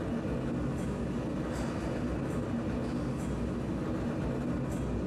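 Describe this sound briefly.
Stunt motorboat and personal watercraft engines running, a loud steady rumble.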